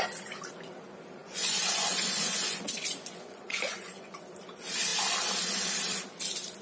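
Water poured from a glass into an empty speckled non-stick pan, in two splashing pours of about a second each, with a short splash between them.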